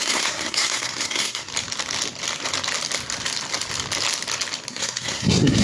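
Clear plastic packaging bag crinkling as it is handled and pulled around a figure's parts. A brief low hum near the end.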